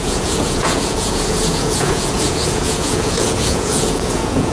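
Chalkboard eraser rubbing across a chalkboard in repeated wiping strokes, clearing old chalk writing.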